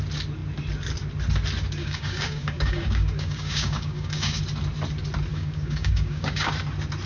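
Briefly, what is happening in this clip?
Gloved hands opening and handling trading-card packs and cards: plastic wrappers crinkling and rustling, and cards and packs clicking and tapping at irregular moments, with a few soft thumps.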